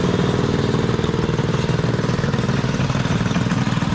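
Coleman CT200EX minibike's small single-cylinder engine running steadily through its new aftermarket muffler as the bike rides off.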